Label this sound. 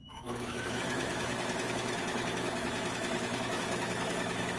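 sewing machine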